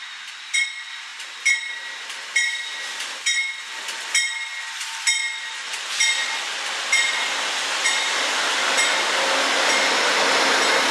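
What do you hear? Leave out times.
Amtrak GE Genesis diesel locomotives arriving on a station track, their engines growing louder as they approach.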